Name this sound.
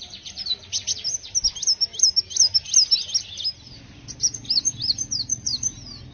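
sunbird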